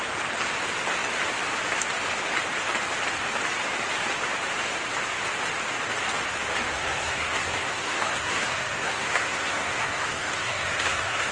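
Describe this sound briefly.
Light, steady rain falling on leaves and conifer foliage: an even hiss dotted with sharp ticks of single drops.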